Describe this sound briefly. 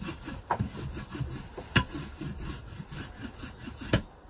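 Scattered knocks and clicks of a rubber ink roller (brayer) and a glass printing plate being handled and rolled, with birds chirping now and then in the background.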